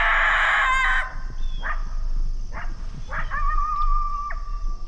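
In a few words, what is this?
canine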